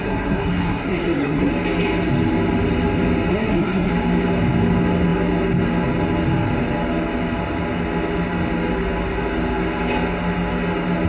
Vilnius, Lithuania, metallic stairs at the bridge
metallic staircase for pedestrians on the bridge. contact microphone recording
16 September